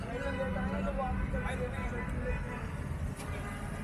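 Steady low rumble of road traffic passing a roadside eatery, with people talking nearby and a single sharp click shortly before the end.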